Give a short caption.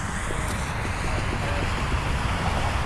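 Burning fuse of a Funke Honey Badger firecracker hissing steadily as it throws sparks.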